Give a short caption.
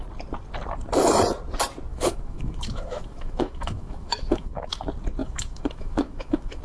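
Close-miked eating of instant noodles: noodles slurped up in several loud, hissing pulls, with wet chewing and smacking clicks in between.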